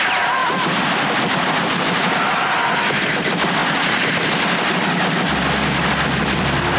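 Dense, continuous gunfire, many shots running together in a rapid rattle, with a steady low drone joining about five seconds in.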